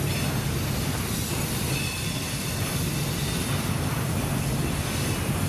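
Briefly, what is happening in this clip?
HO-scale model freight cars rolling past on a curve of layout track: a steady rumbling whir of small wheels on the rails with a low hum beneath.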